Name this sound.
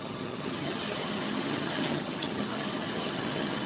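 metal lathe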